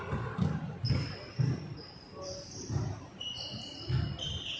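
A basketball being dribbled on a gym floor, irregular thumps about every half second, with sneakers squeaking sharply on the court several times as players run.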